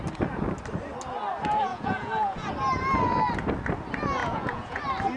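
Several spectators at a football game shouting and calling out over one another while a play runs, their voices overlapping and rising and falling in pitch.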